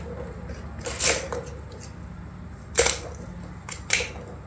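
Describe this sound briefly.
Plastic balls rattling and clicking in a plastic tower-of-tracks cat toy, with paws tapping the plastic, in irregular knocks throughout.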